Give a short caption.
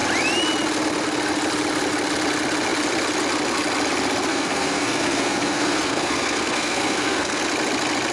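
Harley-Davidson Sportster V-twin engine running steadily on the move, under a constant rush of wind and road noise.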